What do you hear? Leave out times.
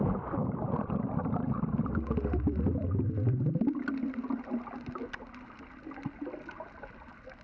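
Underwater sound through a camera housing: a steady muffled water hiss with scattered sharp clicks.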